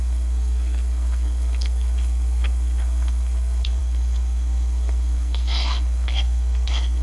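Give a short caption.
A person chewing cup noodles close to the microphone, with small mouth and spoon clicks, over a steady low hum.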